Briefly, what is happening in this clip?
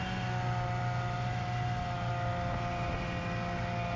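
Snowmobile engine running steadily at cruising speed.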